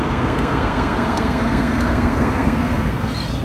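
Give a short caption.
A steady low rumble.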